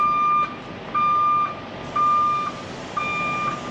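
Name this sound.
reversing alarm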